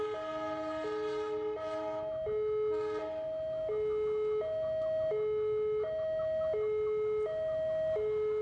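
Railway level-crossing warning alarm sounding its repeating two-tone signal, a higher and a lower tone alternating, each held just under a second. Over it a diesel locomotive's horn blows a long blast for the first couple of seconds and a short one about three seconds in.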